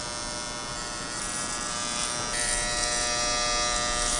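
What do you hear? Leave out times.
Corded electric hair clippers buzzing steadily as they cut hair.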